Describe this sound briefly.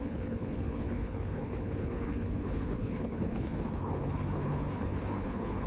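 KTM 1290 Super Duke R's V-twin engine at track speed, heard from the rider's seat over heavy wind rush. Its pitch holds.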